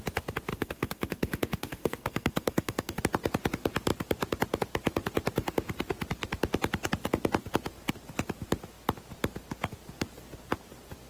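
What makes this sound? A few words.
patting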